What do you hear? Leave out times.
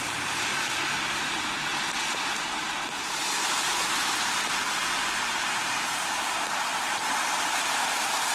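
German two-tone emergency vehicle siren (Martinshorn) switching back and forth between a high and a low note.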